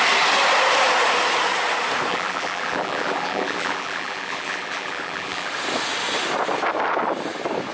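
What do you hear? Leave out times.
Intermodal freight train of truck trailers on low wagons rolling steadily past, wheels clicking over the rail joints.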